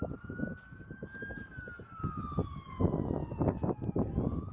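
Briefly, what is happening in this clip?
Emergency vehicle siren wailing.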